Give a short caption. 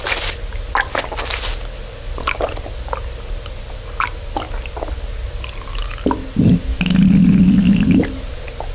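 Human stomach and bowels gurgling and rumbling in many short, irregular bursts.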